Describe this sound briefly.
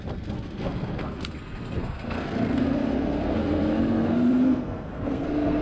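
Dirt bike engine running under the rider, its pitch rising and falling again and again as the throttle is opened and closed along the trail, with short let-offs now and then.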